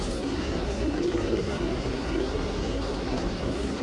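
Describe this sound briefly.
Amtrak Auto Train's enclosed autorack cars rolling past at about 42 mph: a steady rumble of steel wheels on the rails with a clickety-clack of wheels over the rail joints.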